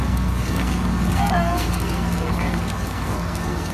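Footsteps of people walking over grass and gravel, with faint chatter from other people and a steady low hum.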